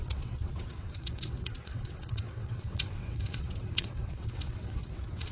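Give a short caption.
Wood campfire crackling, with irregular sharp pops and snaps over a low, steady rumble of burning.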